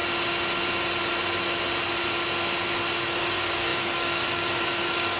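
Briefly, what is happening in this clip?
Hand drill running a carbide annular cutter into solid cast iron, its motor whining at a steady speed.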